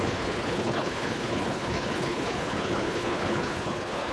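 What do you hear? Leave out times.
Steady rushing air noise of a passenger rail car's ventilation and air-conditioning system, with a faint steady hum under it.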